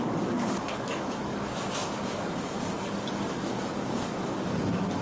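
Paintbrush and then a fine metal-tipped tool scratching and rubbing against a mirror frame in short, irregular strokes, with a faint low hum behind.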